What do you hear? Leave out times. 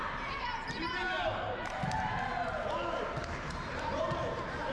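Basketball game on a hardwood gym floor: the ball bouncing as it is dribbled, sneakers squeaking, and players' and spectators' voices calling out, all echoing in the large hall.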